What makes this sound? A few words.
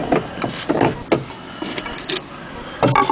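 gramophone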